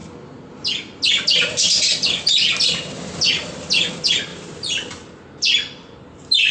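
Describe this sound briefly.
A flock of budgerigars chirping and chattering.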